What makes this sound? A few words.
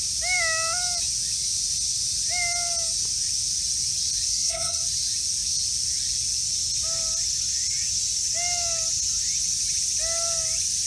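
cat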